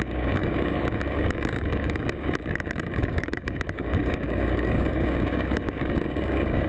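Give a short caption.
Classic two-stroke scooter engine running steadily at riding speed, mixed with wind noise on the mounted microphone and tyres rolling on a gravel and dirt road.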